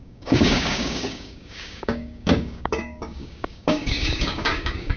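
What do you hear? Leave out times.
Cardboard box and foam packing being handled as a new car AC condenser is unpacked: irregular rustling, scraping and knocks.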